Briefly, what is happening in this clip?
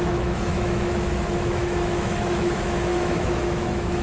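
Ferry's engines and machinery droning loudly and steadily through the enclosed cargo deck: a constant deep hum with a steady mid-pitched tone over it.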